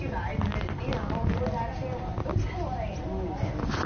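Baby raccoon chattering in short, wavering calls while it wrestles with a boxer dog, with scuffling and a run of sharp clicks in the first couple of seconds.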